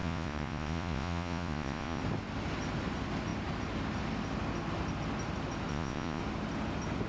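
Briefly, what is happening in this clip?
Car ferry's engines droning steadily under a loud, even rushing noise on the open deck.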